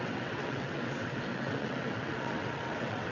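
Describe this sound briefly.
Steady, echoing din of an indoor swimming pool hall during a freestyle race: swimmers' splashing mixed with the hall's general background noise.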